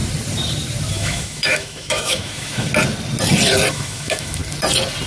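Whole spices (cumin, red chillies, yellow mustard seeds) sizzling in hot oil for a tadka while a spoon stirs them, knocking and scraping against the pan about five times.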